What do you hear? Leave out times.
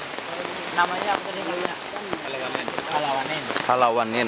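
Steady rain falling, with many small drop impacts ticking through it.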